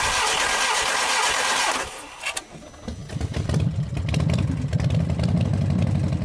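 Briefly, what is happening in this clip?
Volkswagen Golf Mk4 2.0 L four-cylinder engine cranked on the starter.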